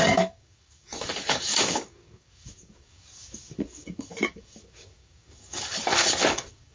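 Empty glass candle jars and their metal lids being handled and set down: a sharp knock just after the start, then clinks and rustling as the jars are moved.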